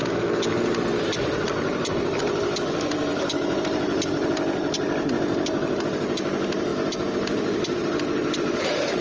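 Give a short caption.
Motor scooter engine running on the move with wind noise, its pitch rising and falling with the throttle.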